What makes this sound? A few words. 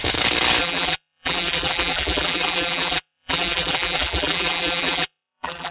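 static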